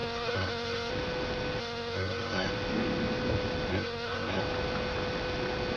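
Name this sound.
tone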